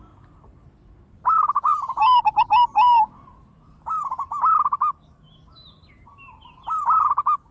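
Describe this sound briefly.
Zebra doves (perkutut) cooing.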